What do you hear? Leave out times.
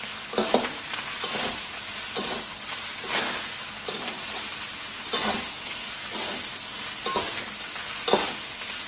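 Fried rice being stir-fried in a pan: a steady sizzle with a metal spatula scraping and knocking against the pan.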